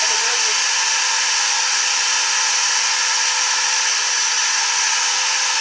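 Shop vacuum running steadily: a constant rush of air through its hose with a faint steady whine, its nozzle held against a concrete floor.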